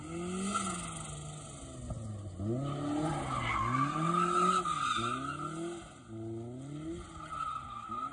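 A competition car's engine revving up and down over and over, driven hard in short bursts, with tyres squealing and skidding.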